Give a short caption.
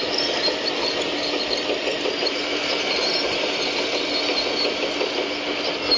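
Scale RC model of a Liebherr 960 hydraulic excavator running: a steady hum with a fast fluttering buzz, and light clicks scattered over it.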